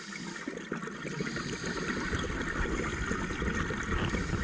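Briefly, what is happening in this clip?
Scuba diver breathing through a regulator underwater.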